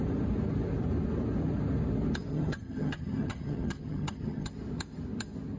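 Hammer blows on metal, driving the transmission main shaft of an Allis-Chalmers WD tractor rearward to knock it loose: even, ringing strikes about two and a half a second, starting about two seconds in. Before that, only a steady low rumble.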